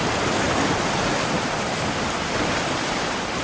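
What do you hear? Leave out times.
Ocean surf.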